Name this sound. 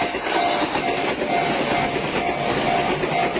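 level crossing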